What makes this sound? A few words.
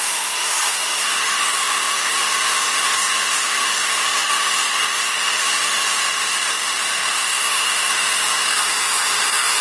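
power sander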